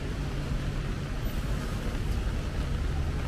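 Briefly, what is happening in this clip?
Steady low rumble of city traffic, with a constant low engine hum under it.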